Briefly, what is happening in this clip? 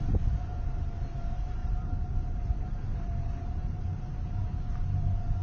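Outdoor civil-defense warning siren sounding a long steady wail, the alert given for a tornado. Wind buffets the microphone with a low rumble underneath.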